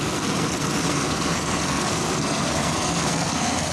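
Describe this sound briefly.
Engine-driven rice thresher running steadily: the small engine's constant drone under the noisy whirr of the threshing drum as rice stalks are fed in by hand.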